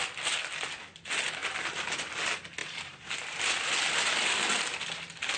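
White tissue paper in a shoe box crinkling and rustling as it is pulled back and lifted out by hand. It pauses briefly after about a second and is loudest around four to five seconds in.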